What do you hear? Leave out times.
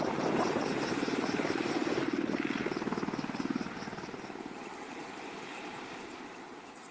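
Boeing AH-64E Apache attack helicopter running on the ground, its rotor blades beating in a fast, even rhythm over the drone of the engines.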